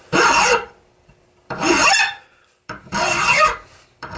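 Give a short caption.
Nicholson mill bastard file rasping across the steel face of a ball peen hammer head clamped in a vise, in about six slow, even strokes with short pauses between. The filing dresses down the mushroomed, chipped edge of the hammer's face.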